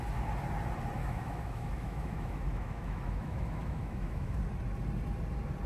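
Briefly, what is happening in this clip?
Steady low rumble of a car driving, heard from inside the cabin.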